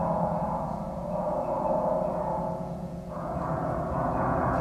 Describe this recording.
playing a wire fence in Macka park.